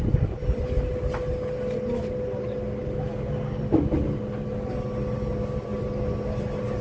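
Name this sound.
hum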